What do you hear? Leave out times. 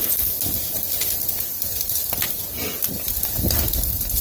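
Steak sizzling on a wire grill grate over a wood campfire, with the fire crackling: a steady hiss with scattered sharp pops.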